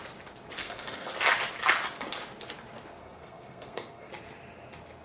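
Trading cards being handled and flipped through by hand: card stock sliding and rustling with light clicks, loudest between about a second and a half and one and a half seconds in, and a short tap about three and a half seconds in.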